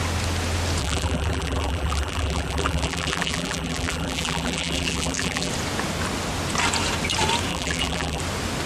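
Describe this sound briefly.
A hand scooping frogs out of water in a clay pot: small splashes and drips of water in several short bursts with pauses between.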